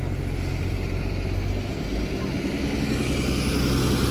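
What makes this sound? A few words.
bus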